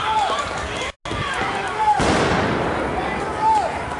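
Shouting voices, with a sudden bang about two seconds in that trails off in a noisy rush lasting about a second. The sound cuts out completely for a moment about a second in.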